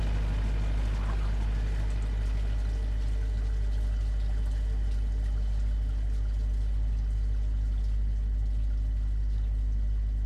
Svalbard, Svalbard and Jan Mayen - the carbon storage
The University of Longyearbyen have a co2 storage project which was under testing one day that I passed by.
Longyearbyen, Svalbard and Jan Mayen, 29 September